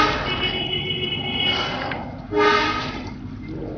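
A horn sounding in steady held notes: a long blast that cuts off just after the start, a higher held tone, and a second short blast about two and a half seconds in.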